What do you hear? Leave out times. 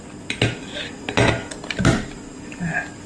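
A few light clicks and knocks of a plastic pudding mold against a ceramic plate as a set milk agar pudding is turned out of it.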